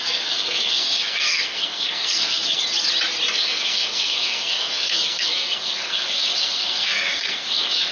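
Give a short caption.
Many small birds chirping continuously in a dense chorus.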